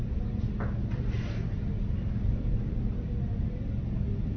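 Steady low rumble of room background noise, with a couple of faint clicks about half a second in and near the end.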